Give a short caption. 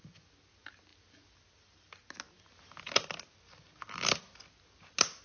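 Soft, fluffy slime being squeezed and poked by hand, giving irregular sticky pops and crackles, a few much sharper than the rest.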